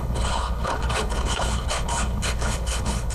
Sound effects > Objects / House appliances
OBJOffc-Blue Snowball Microphone Scissors, Cutting Paper Nicholas Judy TDC
Scissors cutting paper.
scissors, Blue-Snowball, paper, Blue-brand, foley, cut